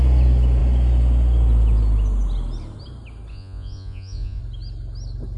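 Toyota 86's flat-four exhaust through a TRUST GReddy Comfort Sport GT-S Ver.1 muffler: a low, steady drone that fades away about two and a half seconds in as the car moves off. A bird sings repeated short chirping notes throughout.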